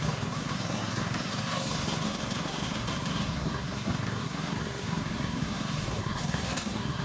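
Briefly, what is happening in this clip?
A Kubota TR70 Tsuchinosuke 6.2 hp tiller engine running steadily as the tiller is driven along.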